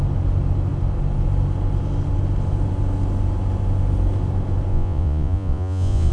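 Steady low rumble of a Mercedes-Benz car's engine and tyres while driving, heard from inside the cabin; a faint hiss joins in near the end.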